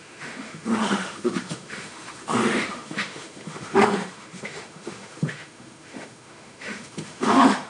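Small dog growling in short bursts, about four times, as it tugs and shakes a towel in a game of tug.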